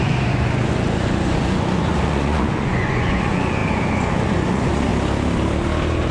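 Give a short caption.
Onboard sound of a 9 hp Pilotkart rental go-kart engine running hard at racing speed, its revs rising and falling again and again through the corners of the lap.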